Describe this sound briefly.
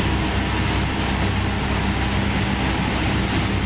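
Heavy crawler excavators' diesel engines running steadily under working load.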